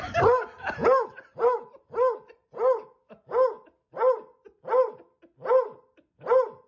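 A medium-sized dog barking in a steady, evenly spaced series, about eleven barks at roughly one and a half a second. These are frustrated demand barks in a play bow, aimed at a cat that is keeping his ball from him.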